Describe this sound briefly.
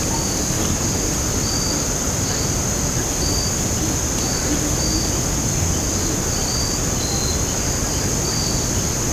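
Summer insect chorus.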